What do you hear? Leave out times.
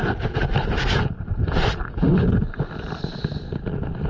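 Close handling noise from a stand-up paddleboard.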